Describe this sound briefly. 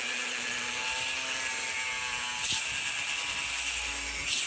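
A power tool cutting steel: a continuous, noisy whine whose pitch wavers.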